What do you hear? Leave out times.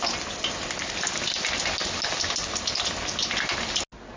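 Battered pumpkin sticks frying in hot oil in a wok: a steady sizzle thick with fine crackling pops.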